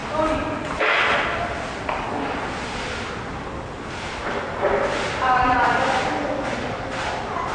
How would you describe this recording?
Inside a horse stable. The sound of the horse hooves on the stone pavement and their snorting. In the distance some horse keepers talking while cleaning the floor and a stable. Hosingen, Pferdestall, In einem Pferdestall. Das Geräusch von Pferdehufen auf dem Steinboden und ihr Schnauben. In der Ferne einige Pferdepfleger, die sich unterhalten, während sie den Boden und einen Stall sauber machen. Hosingen, étable à chevaux, A l’intérieur d’une étable à chevaux. Le bruit des sabots des chevaux sur le sol en pierre et leur hennissement. Un peu plus loin, des palefreniers discutent en nettoyant le sol et une étable.